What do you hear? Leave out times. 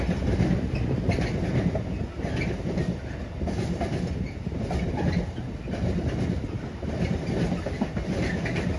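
Diesel freight locomotive approaching and passing beneath.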